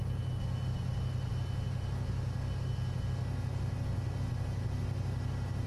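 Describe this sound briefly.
1984 Camaro Z28's 5.0-litre HO small-block V8 running steadily at idle, heard from the open engine bay.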